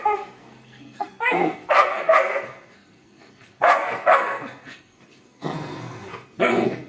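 Labrador retriever puppy barking about six times, mostly in quick pairs about half a second apart.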